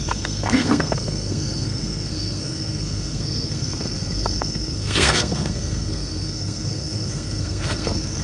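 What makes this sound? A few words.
insects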